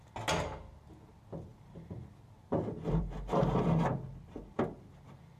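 Rubber fuel-filler hose being twisted and worked through the sheet-metal trunk panel of a 1965 Ford Mustang, rubbing and scraping against the metal. There is a sharp knock about half a second in, then a longer stretch of rubbing in the second half, ending in a click.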